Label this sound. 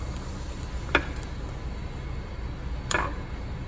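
glass beaker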